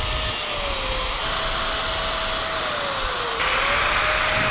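Power drill boring through aluminum angle and piano hinge. The motor whines steadily with a hiss of cutting, its pitch slowly sagging and then jumping back up, about one and a half seconds in and again near the end.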